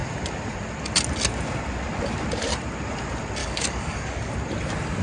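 A utility knife and pliers scraping and clicking against a small fish on a concrete rail as it is cut open. There are a handful of short, sharp clicks, irregularly spaced, over steady outdoor background noise.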